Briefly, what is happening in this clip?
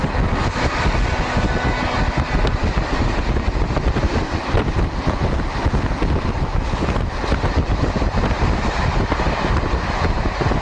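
Steady rumble of a moving vehicle heard from on board, with wind buffeting the microphone.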